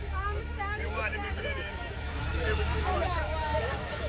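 Crowd chatter: several voices talking over one another, over a steady low rumble.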